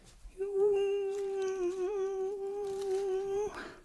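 A woman humming one long, steady note that wavers slightly midway and stops just before the end.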